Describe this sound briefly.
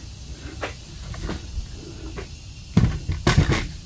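A few scattered light knocks and clicks over quiet room tone.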